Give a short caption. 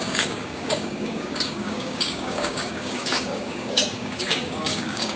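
Close-up eating sounds of two people chewing soft food with their hands: irregular wet mouth clicks and lip smacks, with soft squishing as fingers pull apart puffed luchi bread and poached egg.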